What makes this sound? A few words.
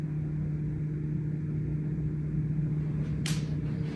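hum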